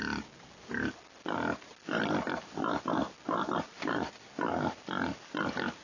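Red river hogs grunting: a steady run of short grunts, about two or three a second.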